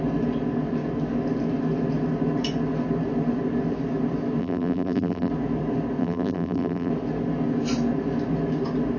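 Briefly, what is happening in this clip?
Steady low hum in a small room, with scattered soft clicks and clinks of plates and a bottle on a dining table.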